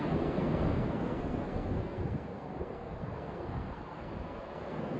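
Ocean surf breaking and washing up the beach, with wind buffeting the microphone. It is loudest in the first second or two as a wave washes in, then settles to a steady wash.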